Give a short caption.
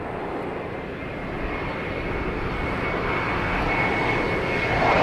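J-AIR Embraer E170's twin GE CF34 turbofans on short final to land, a jet roar with a steady high whine.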